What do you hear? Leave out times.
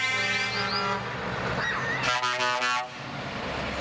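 Truck air horns sounding as the trucks drive off.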